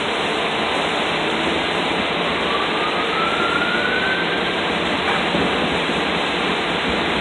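Steady rushing noise of car wash tunnel equipment running, with a faint rising whine in the middle.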